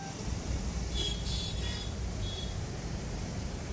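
Suzuki 1.3 DDiS four-cylinder turbo-diesel engine of a Swift Dzire ZDi idling steadily under an open bonnet, a low even rumble.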